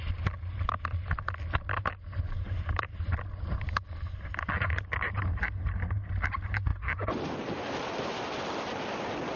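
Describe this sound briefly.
Wind buffeting and water spray on a boom-mounted GoPro in its waterproof housing as a windsurf board planes over chop: a deep rumble with many sharp knocks from spray and slaps.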